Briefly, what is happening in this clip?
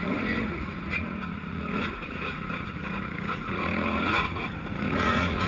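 Honda 250 motocross bike's engine revving up and dropping back over and over as it is ridden hard around a dirt track.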